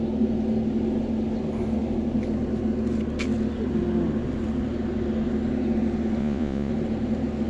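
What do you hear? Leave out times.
Steady low drone of a ship's diesel engine or generator running, with a constant hum that holds an even level throughout.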